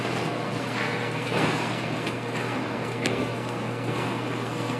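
Steady electrical hum and room noise of running claw crane machines, with a couple of faint knocks as the claw is worked.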